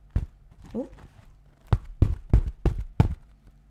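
Knuckles knocking about half a dozen times in quick succession on a vintage velvet half hat, like knocking on a door; the hat is so stiff because of its very stiff lining.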